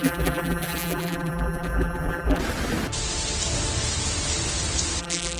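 Heavy rain pouring steadily onto flooded streets. The sound changes abruptly about three seconds in, turning duller.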